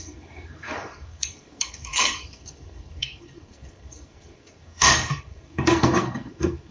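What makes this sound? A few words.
water pouring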